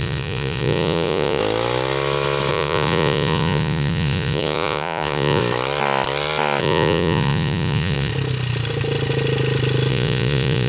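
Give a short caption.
BFD Ares 125cc pit bike's single-cylinder four-stroke engine idling on its stand.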